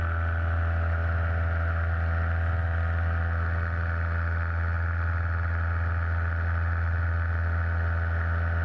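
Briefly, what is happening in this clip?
Paramotor engine running steadily at a constant throttle, giving an even, unchanging drone.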